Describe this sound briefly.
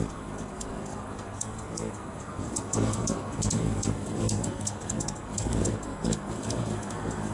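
Anna's hummingbirds calling at a feeder.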